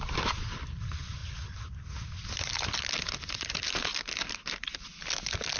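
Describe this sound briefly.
Plastic snack bag crinkling and being torn open by hand, a run of sharp crackles and rustles.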